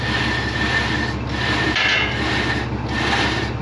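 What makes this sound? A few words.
winch cable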